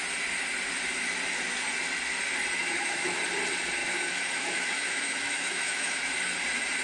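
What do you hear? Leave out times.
Shower running: a steady hiss of water spray.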